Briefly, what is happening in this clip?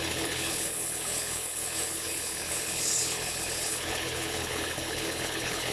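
Lapidary grinding wheel running steadily, with a wet black opal pressed against it to shape the stone.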